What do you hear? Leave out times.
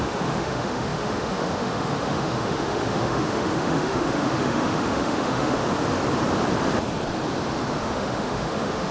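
Rushing water of a rocky brook and its falls, a steady noise that grows slowly louder.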